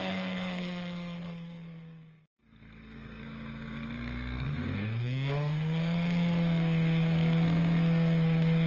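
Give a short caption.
Formula Ford's 1600 cc Ford Kent four-cylinder engine heard from the cockpit.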